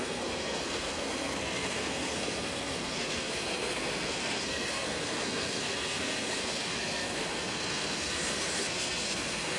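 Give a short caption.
Freight cars rolling past close by at steady speed: the continuous rumble of steel wheels on rail with the rhythmic clickety-clack of wheelsets crossing the rail joints.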